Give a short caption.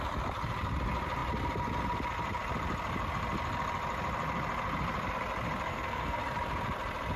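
Cummins ISM 400 turbo-diesel inline-six in a Western Star 4866S crane truck, idling steadily.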